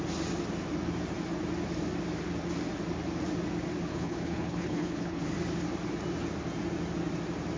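A steady low mechanical hum that holds level and pitch throughout, with no clear handling sounds above it.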